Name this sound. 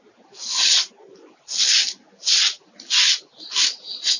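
razor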